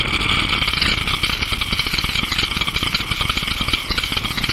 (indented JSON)
{
  "title": "poznan, windy hill district, bathroom - hissing faucet",
  "date": "2012-04-27 10:17:00",
  "description": "the inflow of hot water was shut down today. the faucet was making really strange hissing and gargling sounds. i moved the handle a little bit to get different sounds and dynamics",
  "latitude": "52.44",
  "longitude": "16.94",
  "altitude": "92",
  "timezone": "Europe/Warsaw"
}